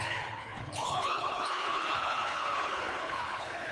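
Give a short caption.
Live basketball game sound in a school gymnasium: a ball dribbling and bouncing on the hardwood court, with players and spectators calling out and talking throughout, all echoing in the hall.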